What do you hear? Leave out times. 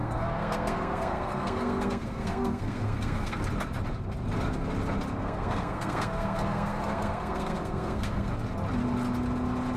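Rally car engine, heard from inside the cabin, driven hard on a gravel stage: the revs climb and drop again and again through gear changes and corners. Frequent sharp clicks of gravel hitting the car run through it.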